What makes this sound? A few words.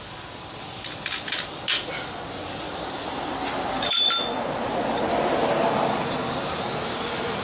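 hand tools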